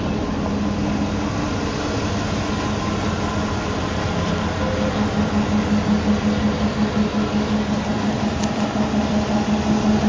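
Ford F-350 mini fire engine idling, a steady mechanical hum with a constant low tone. The level pulses slightly from about halfway through.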